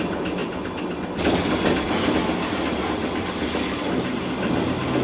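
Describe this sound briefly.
Belt-driven rock crusher running with a fast, even mechanical clatter.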